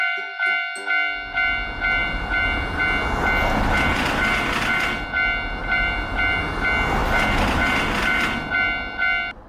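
Japanese railway crossing bell dinging steadily, about two strikes a second. A little over a second in, a passing train's rumble and clatter joins it. The bell stops shortly before the end, as the crossing clears.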